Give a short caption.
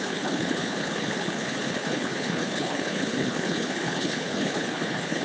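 Mountain stream rushing steadily over boulders and a small cascade, an even, unchanging rush of water.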